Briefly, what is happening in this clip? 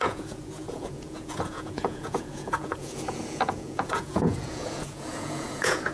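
Hands working the plastic coolant tank of a Suzuki Carry kei truck loose from its hoses and clips: scattered clicks, knocks and plastic rustles.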